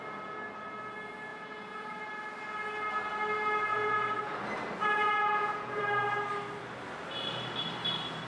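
A vehicle horn sounding: one long steady blast of about four and a half seconds, then a shorter blast, then a brief higher-pitched tone near the end. Underneath, the rubbing of a duster wiping a whiteboard.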